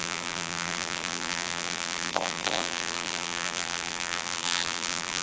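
Tomato-onion masala frying in oil in a pan, a steady sizzle, with two light knocks about two seconds in.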